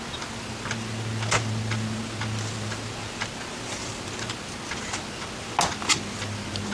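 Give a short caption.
Scattered small metallic clicks and taps of a screwdriver and loose linkage rods and clips being worked off an Edelbrock 1406 carburetor's aluminium body.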